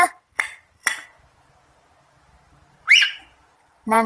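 Cockatiel giving a single short chirp that slides upward in pitch about three seconds in. Two brief sharp clicks come about a second in, and a person's sung note cuts off just at the start.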